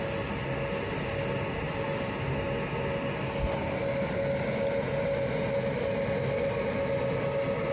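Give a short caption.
JPT 60W MOPA fiber laser marking machine running.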